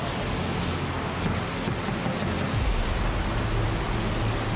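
Steady rushing hiss on the camera microphone, with a few faint knocks.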